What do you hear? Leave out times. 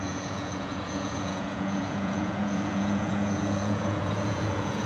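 PKP ET22 electric freight locomotive hauling a train of hopper wagons, drawing nearer and growing steadily louder. Its steady low motor and blower hum is joined by a faint high whine, over the noise of the wheels on the rails.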